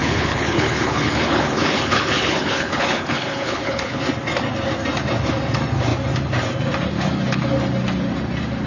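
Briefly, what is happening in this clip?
Road traffic with a heavy cargo truck's diesel engine running as it drives past, and a vehicle horn sounding.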